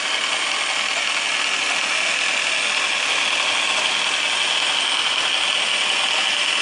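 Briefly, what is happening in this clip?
Tinplate 0m model train running past on metal track, carrying gauge 0 wagons and a coach on transporter trucks.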